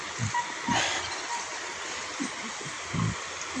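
Shallow river running over a bed of stones: a steady rush of water. A few soft low thumps come through it.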